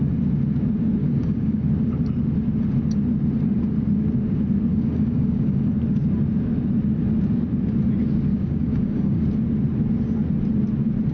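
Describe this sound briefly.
Cabin noise inside an Airbus A350-900 taxiing: a steady low hum and rumble from its Rolls-Royce Trent XWB engines at taxi power, with a few faint ticks.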